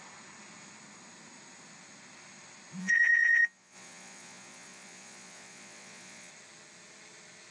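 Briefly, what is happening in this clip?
DJI Mavic Pro quadcopter's propellers humming steadily with a thin whine, the pitch shifting a little as it manoeuvres.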